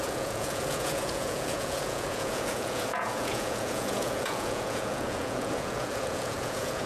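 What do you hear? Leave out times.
Flat-top griddle sizzling steadily under frying eggs and burger patties.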